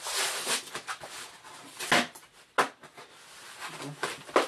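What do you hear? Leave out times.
A cardboard box and its packing material being handled: rustling and crinkling, broken by several sharp knocks and taps.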